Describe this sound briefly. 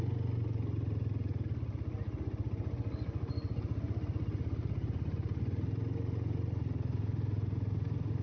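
Motorcycle engine running steadily as it is ridden at low speed, heard from the rider's seat.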